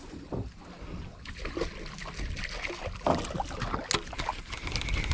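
Small fishing boat on the water: a low rumble with water sloshing against the hull, and scattered knocks and clicks of fishing gear on board. The sharpest click comes about four seconds in.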